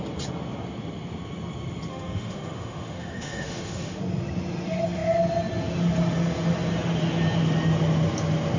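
Class 345 Elizabeth line electric trains running at the platform: a steady rumble with a low electric hum that grows louder from about halfway, and a short high squeal around the middle.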